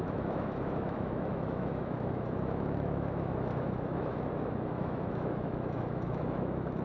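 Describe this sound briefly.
A motorcycle engine running steadily at low speed on a rough dirt track, under a dense, even rush of wind and tyre noise.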